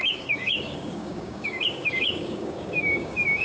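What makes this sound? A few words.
bird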